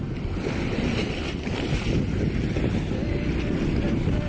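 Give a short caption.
Small waves washing up a sloping concrete ramp, the wash swelling a couple of times, under steady wind rumble on the microphone.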